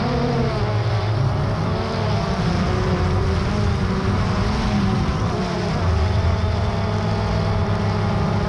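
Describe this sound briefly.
DJI Phantom 2 quadcopter's motors and propellers, heard from the camera on the drone itself.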